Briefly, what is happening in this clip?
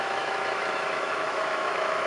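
Bridgeport Series 1 variable-speed milling machine switched on with a click.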